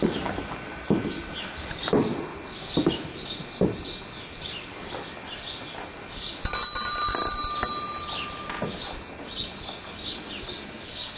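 Small birds chirping over and over in the arena, with a few soft thumps in the first few seconds. About seven seconds in, one sudden loud ring, like a bell struck once, rings on and fades over about two seconds.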